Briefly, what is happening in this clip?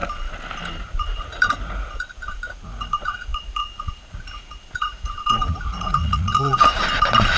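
A small bell on an English setter's collar jingling continually as the dog moves about.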